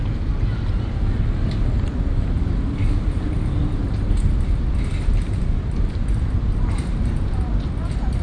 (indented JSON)
{
  "title": "舟山路, National Taiwan University - in the university",
  "date": "2016-03-04 17:32:00",
  "description": "in the university, Bicycle sound, Footsteps",
  "latitude": "25.01",
  "longitude": "121.54",
  "altitude": "15",
  "timezone": "Asia/Taipei"
}